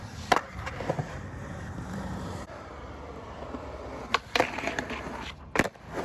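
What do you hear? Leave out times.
Skateboard wheels rolling on concrete, with many sharp clacks from the board popping and landing on concrete ramps and ledges. The rolling noise changes abruptly several times as the clips change.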